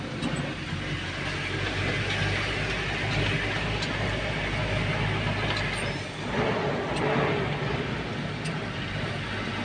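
Truck engine running steadily as it drives up a mountain road, heard from inside the cab: a continuous low drone with road and rattle noise over it, easing briefly about six seconds in.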